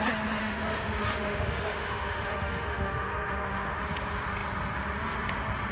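Brushless electric motors of a radio-controlled model boat running at a steady speed, giving a whine whose pitch holds nearly level, over a low rumbling noise.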